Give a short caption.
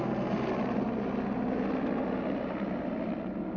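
Helicopter rotor and engine sounding overhead as the helicopter flies away, fading steadily.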